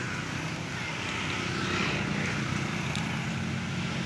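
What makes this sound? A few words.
engine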